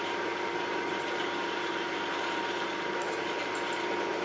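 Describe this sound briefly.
Milling machine running steadily as its twist drill cuts a pilot hole into thick metal plate, with a constant hum and a thin high whine.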